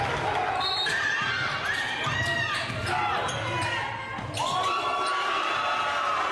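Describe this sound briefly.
Live basketball game sound in a school gymnasium: a ball dribbling and bouncing on the hardwood court, with players and spectators calling out and talking throughout, all echoing in the hall.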